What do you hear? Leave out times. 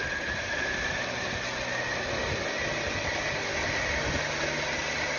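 The electric skateboard's 775 DC motor and gearbox whining under drive.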